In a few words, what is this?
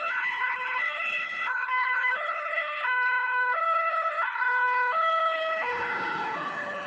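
ambulance siren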